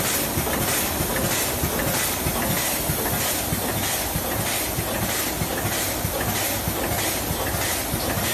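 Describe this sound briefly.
A high-speed sugar powder packing machine running.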